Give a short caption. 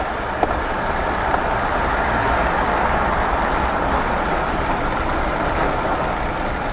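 Car tyre and road noise heard from inside the car as it rolls down a concrete ramp into an underground parking garage.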